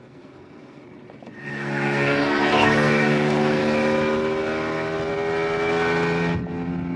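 Small tiller outboard motor on an inflatable dinghy running steadily at speed, a single even engine tone under the rush of water and wind. The sound starts suddenly about one and a half seconds in, and the rushing drops away near the end while the motor keeps running.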